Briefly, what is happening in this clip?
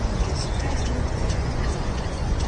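A horse walking on a loose arena surface, its hoofbeats soft and steady, with small birds chirping now and then.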